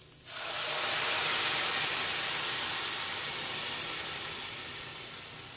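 Blended red chile puree poured into a hot, oiled pan of sautéed onions, setting off a loud sizzle about half a second in that swells within a second and then slowly dies down.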